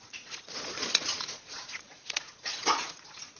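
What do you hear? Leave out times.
Popcorn being chewed: irregular crisp crunches and bites, coming in quick clusters.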